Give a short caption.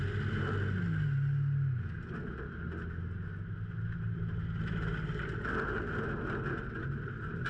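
Ford Taurus race car's V6 engine heard from the cockpit under racing load, loud throughout, its pitch rising and falling repeatedly as the throttle is opened and lifted, over a steady roar of wind and tyres.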